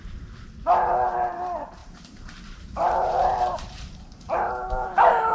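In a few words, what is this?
beagle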